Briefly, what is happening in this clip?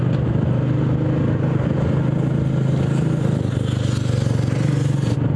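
Royal Enfield motorcycle engine running steadily as the bike rides along, heard from the rider's seat.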